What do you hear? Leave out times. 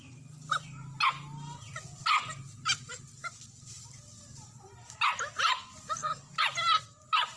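Novice hunting dog barking repeatedly at a lure held out on a stick, short sharp barks and yips in clusters of two or three with brief pauses between.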